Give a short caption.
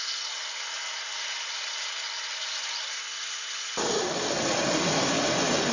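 OMAX abrasive waterjet cutting through a plastic computer speaker: a loud, hissing jet.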